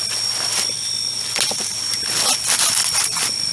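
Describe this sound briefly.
Steady high-pitched insect drone, with rustling and snapping of coffee leaves and stems as a tree is gripped and handled.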